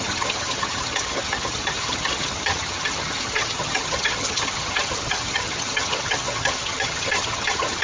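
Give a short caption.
Rain falling steadily, with many sharp drops tapping close by.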